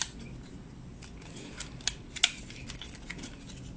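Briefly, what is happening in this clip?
Small Lego-compatible plastic bricks being handled and pressed together: faint, irregular clicks and light plastic rattles.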